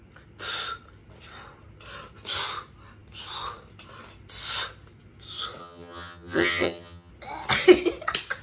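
A woman breathing hard: a string of loud, breathy huffs about a second apart, turning into voiced, laughing breaths near the end. She says she is getting lightheaded.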